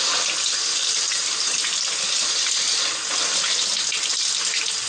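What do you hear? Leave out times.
Kitchen tap running and splashing onto an opened oyster in a sink as shell fragments are rinsed off.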